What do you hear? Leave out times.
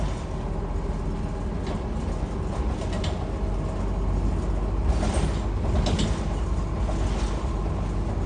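Scania NewOmnicity city bus heard from inside the passenger cabin while driving: a steady engine and road rumble with several short knocks.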